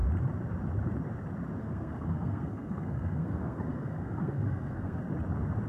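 Steady low rush of wind and water from an outrigger canoe on open ocean, muffled with the highs cut away; near the end the sound opens up to a full, bright rush of wind and surf.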